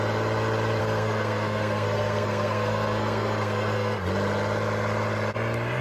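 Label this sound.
diesel engine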